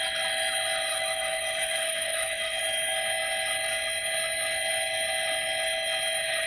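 Helicopter in flight heard from inside the cabin: a loud, steady whine of several high tones over a constant rushing hiss, unchanging throughout.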